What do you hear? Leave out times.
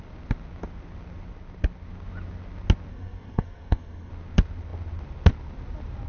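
Gloved strikes smacking on handheld kickboxing pads: about twenty sharp slaps at an uneven pace, some in quick pairs.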